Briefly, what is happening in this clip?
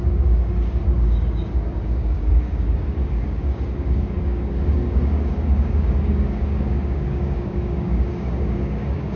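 MTR M-Train electric multiple unit slowing to a stop alongside a platform.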